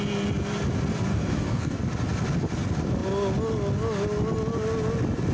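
Steady rumble of a motorcycle being ridden, its engine running under heavy wind buffeting on the microphone.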